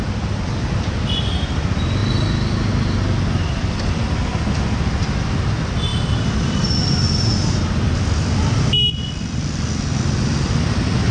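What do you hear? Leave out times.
Busy street traffic: a steady low rumble of scooters, motorcycles and cars, with short vehicle horn toots several times.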